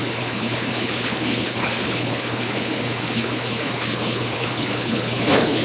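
Hot cooking oil sizzling steadily in a large frying pan, an even hiss over a low steady hum, with a brief louder burst near the end.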